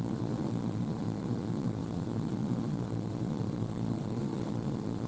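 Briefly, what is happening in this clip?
Steady cabin noise inside a Boeing 757-200 on descent: an even rumble of engines and airflow heard from a window seat, with a faint steady high tone running through it.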